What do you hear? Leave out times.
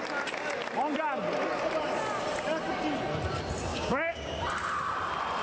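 Sports-hall ambience: indistinct voices echoing in a large hall, with thuds of fencers' feet on the piste.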